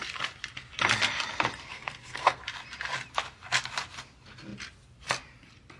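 Small plastic diamond-painting tools being pushed into a paper kit pouch: irregular crinkling and rustling of the pouch with small plastic clicks and taps, busiest about a second in, and one sharp click about five seconds in.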